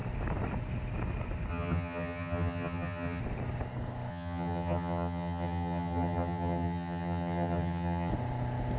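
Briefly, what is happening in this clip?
Yamaha 150 outboard motor running steadily at cruising speed while towing a tube, its engine tone constant, over the rush of water from the wake and wind buffeting the microphone.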